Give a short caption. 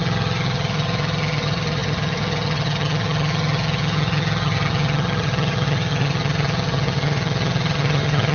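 Engine of a wooden outrigger fishing boat running steadily, heard loud and close from on board; its even drone hardly changes.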